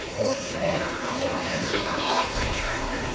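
Many young children's voices chattering and calling out at once, overlapping into a busy hubbub, with a high child's voice standing out near the end.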